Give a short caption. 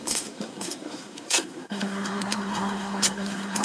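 Plastic Lego bricks clicking as small pieces are pressed together and picked out of a loose pile on a wooden tabletop.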